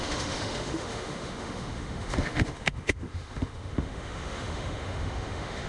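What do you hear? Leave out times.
Shallow surf washing and splashing around hands and a red drum being released.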